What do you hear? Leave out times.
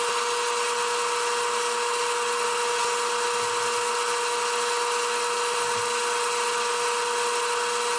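Wood lathe running with a steady whine while a hand-held turning chisel cuts the spinning cedar and blue-epoxy pen blank.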